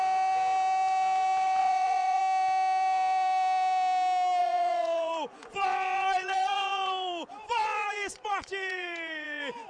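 Football commentator's long goal shout: one held note for about five and a half seconds that drops away at the end, followed by short, excited shouted phrases, each falling in pitch.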